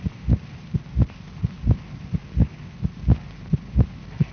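Human heart sounds picked up by a microphone on the chest and played back aloud: a regular heartbeat of paired thumps (lub-dub), about seven beats, over a steady low hum.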